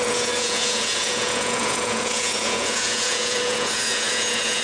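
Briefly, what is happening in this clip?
A fan-driven fogging machine running and blowing out fog: a steady rushing hiss over a steady hum.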